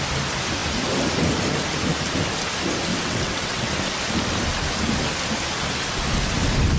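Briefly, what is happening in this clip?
Steady heavy rainfall with thunder rumbling in several low, rolling swells.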